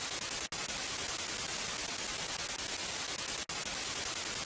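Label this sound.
spirit box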